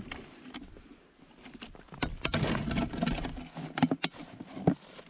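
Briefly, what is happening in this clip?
Handling noise at an ice-fishing hole: a plastic bottle float lifted out of the water and handled, with irregular knocks, clatter and water splashing.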